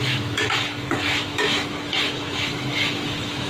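Spatula stirring onions, sweet corn and ginger-garlic paste frying in a pan, with a steady sizzle. There are about four sharp knocks of the spatula against the pan in the first half.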